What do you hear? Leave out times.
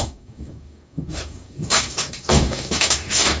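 Metal hand tools clinking and scraping as a socket and wrench are handled and fitted onto a socket extension set in a steel valve body held in a vise. The clinks come at irregular moments.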